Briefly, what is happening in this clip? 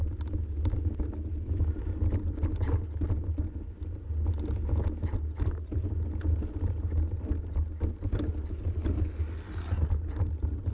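Mountain bike descending a steep, rough single track: a constant low rumble with many irregular rattles and knocks from the bike and tyres going over the trail.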